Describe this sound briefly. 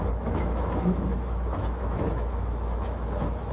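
Underground colliery train running along its track: a steady noise of wheels on rails over a low hum, broken by frequent irregular clicks and knocks.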